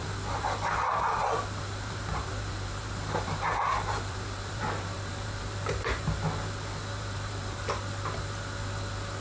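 Kitchen knife cutting raw pork on a wooden chopping board, with a few sharp knocks of the blade on the board over a steady low hum. Two brief louder sounds come about a half and three and a half seconds in.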